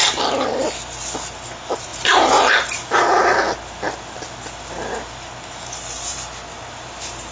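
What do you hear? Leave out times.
Five-week-old red-nose pit bull puppy growling and yapping in short irregular bursts while being handled in play.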